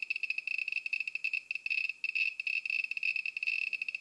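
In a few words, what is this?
Geiger counter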